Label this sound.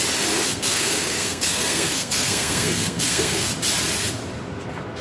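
spray gun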